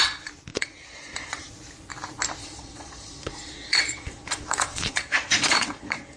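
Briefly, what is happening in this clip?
Scattered light metallic clicks and clinks of small steel parts, the rocker arm, spindle and washers, being handled and worked into a Triumph 650 aluminium rocker box.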